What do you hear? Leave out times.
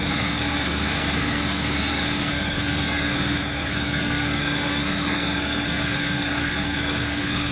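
P-51D Mustang's Packard Merlin V-12 engine and propeller running steadily in cruise flight, heard inside the cockpit under the canopy with slipstream noise.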